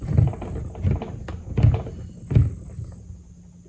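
A screwdriver turning a small bolt through the wall of a hollow plastic hard case, with four dull knocks from the case about three-quarters of a second apart, the third the loudest.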